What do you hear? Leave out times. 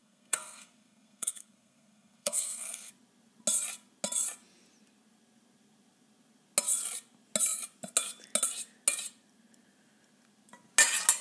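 A spoon scraping thick mascarpone cream out of a bowl into glass verrines, with clinks against the glass. It comes as about a dozen short scrapes separated by pauses.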